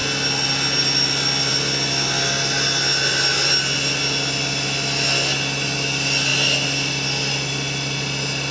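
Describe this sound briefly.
Automatic wood copy lathe running, its back knife shaving a spinning wooden chisel-handle blank. The machine noise is steady, with several held tones over the scraping of the cut.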